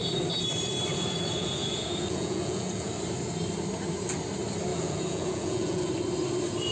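Batter fritters deep-frying in a wide iron kadai of hot oil: a steady, dense sizzling that goes on without a break.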